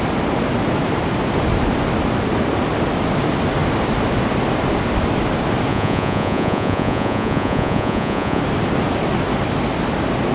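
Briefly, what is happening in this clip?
Steady rush of river water pouring over a weir and churning white over the rocks below it.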